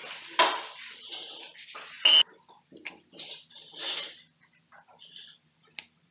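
Metal clinks and scrapes as a black metal door hinge is handled and its screws are turned in by hand with a screwdriver. A knock comes about half a second in, a sharp ringing metal clink near two and a half seconds in is the loudest sound, and a run of short scratchy strokes follows near the end.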